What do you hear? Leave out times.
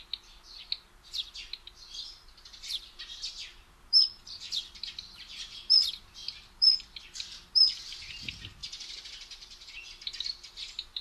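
Small songbirds chirping and singing.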